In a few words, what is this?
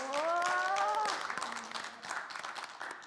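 applause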